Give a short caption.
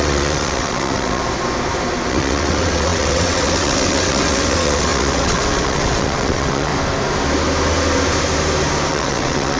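Volvo Olympian double-decker bus under way, heard from inside.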